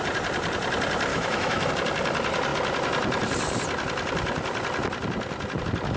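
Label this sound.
diesel engine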